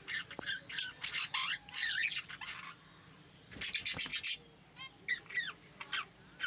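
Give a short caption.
A group of budgerigars chirping and chattering in short bursts of high warbling notes.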